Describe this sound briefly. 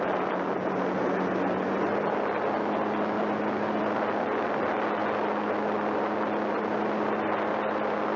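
Onboard sound of an electric RC model airplane in flight: a steady rush of air over the wing camera.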